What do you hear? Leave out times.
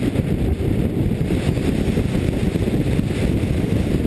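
Race car at speed on track: its engine running hard under the wind noise of the onboard camera, a steady dense rumble with no sharp events. The car's gearbox is stuck in fourth gear.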